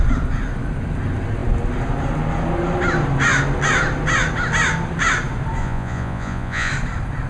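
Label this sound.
crow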